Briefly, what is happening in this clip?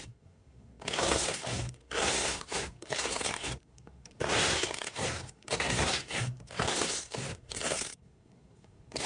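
Slime being pressed and squeezed by hand.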